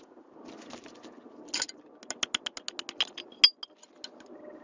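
A machete blade chopping into a stick of wood in quick light strokes: a rapid run of about a dozen sharp clicks with a metallic clink. The loudest strike comes near the end and rings briefly. A short scrape is heard a little before the chopping starts.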